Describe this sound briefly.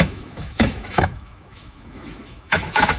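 Plastic parts of a car side mirror being handled and pressed together by hand: irregular clicks, knocks and light rattles. A few sharper clicks come in clusters, with quiet stretches between.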